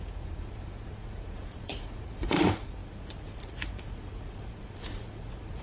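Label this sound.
pliers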